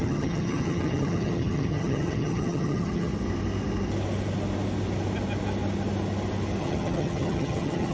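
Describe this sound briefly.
Floatplane engine and propeller droning steadily, heard from inside the cabin.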